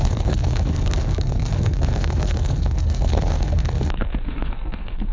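Car driving through heavy rain on a wet road: a steady, loud rumble of road and rain noise, with a few sharp taps near the end.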